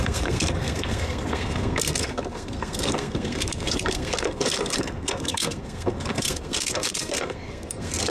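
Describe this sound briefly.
Ratchet chain binder being cranked to tension a transport chain: irregular metallic ratchet clicks and clinking chain links, over a steady low rumble.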